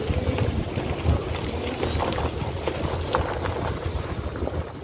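Wind buffeting the microphone over a steady low rumble, recorded from a moving vehicle.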